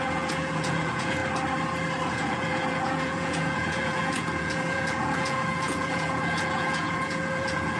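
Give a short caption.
Steady drone of factory machinery running, holding several constant pitches, with scattered sharp clicks over it.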